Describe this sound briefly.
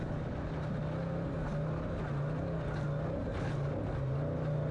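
Off-road race truck's engine running hard at racing speed, heard from inside the cab, its pitch wavering up and down with the throttle over a constant rattle and rush of wind and terrain.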